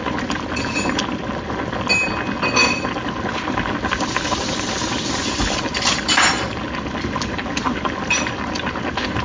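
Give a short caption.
A stainless steel pot of herbal soup bubbling at a steady rolling boil. A few sharp clinks from a ladle knocking against the pot as the soup is stirred.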